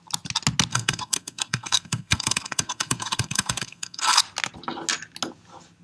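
Typing on a computer keyboard: quick runs of key clicks, with one louder keystroke about four seconds in.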